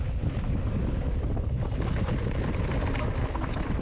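Wind buffeting the microphone of a camera on a mountain bike descending a dirt trail, with a steady low rumble from the tyres and many small clicks and rattles from the bike over rough ground.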